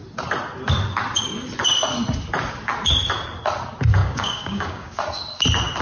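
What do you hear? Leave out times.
Table tennis ball being played back and forth in rallies.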